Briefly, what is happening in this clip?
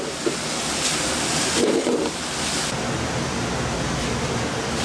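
Chopped bacon sizzling in a hot wok, with three spells of a spatula stirring and scraping through it.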